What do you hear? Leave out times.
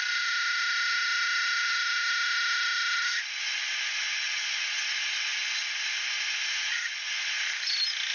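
Metal lathe turning a metal bar.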